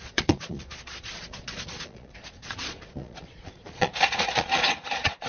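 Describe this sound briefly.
An aluminium straightedge and a trowel scraping across a loose sand-and-cement mortar bed, screeding it level before marble is laid.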